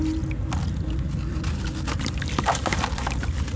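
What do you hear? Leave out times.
Soft sand-cement being crumbled by hand into a tub of water: a steady crunching and crackling of grit, with sharp cracks now and then as chunks break apart and sand falls into the water.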